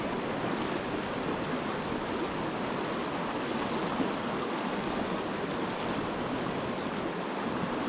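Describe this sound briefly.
Steady rush of a shallow, rocky river running over stones and riffles, heard close up from within the current.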